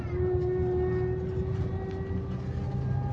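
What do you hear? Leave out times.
A bus's engine and drivetrain run steadily under way, heard from the driver's cab, with a whine that drifts slightly in pitch.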